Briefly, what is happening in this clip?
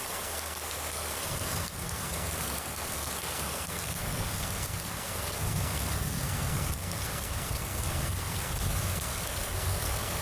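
Steady rain falling on a wet road.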